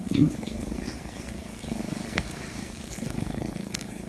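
A gray kitten purring, a faint, steady purr.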